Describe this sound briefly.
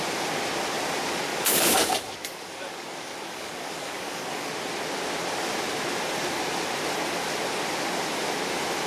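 Three AR-15 rifle shots.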